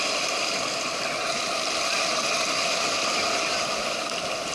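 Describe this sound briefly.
Sea water splashing and lapping around several people swimming in the water, a steady wash with a few small clicks.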